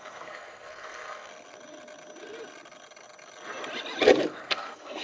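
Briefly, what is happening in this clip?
Electric motor and geared drivetrain of a 1/10-scale RC rock crawler whining as it climbs rock, the whine coming and going with the throttle.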